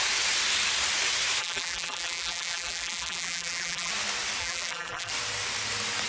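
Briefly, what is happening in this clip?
HO scale model passenger train rolling along the track: a steady rushing hiss of metal wheels on rail.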